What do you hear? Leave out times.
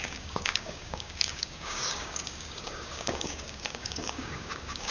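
Small dog eating scraps of food off a wooden tabletop: faint, irregular chewing clicks and licking smacks.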